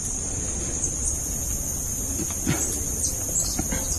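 Steady high-pitched insect chorus of crickets or cicadas, with a second, higher buzz joining about a second in. A few faint clicks and short chirps come over it in the second half.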